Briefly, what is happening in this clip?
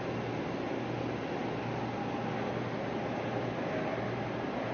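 Steady, loud drone of running ventilation fan machinery: a low hum with a fainter, higher whine held over it.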